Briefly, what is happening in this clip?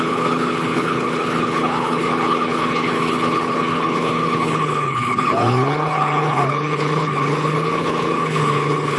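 Two diesel pickups, a Cummins-powered Dodge Ram and a Ford Power Stroke, running hard at high revs under heavy load in a chained tug-of-war pull.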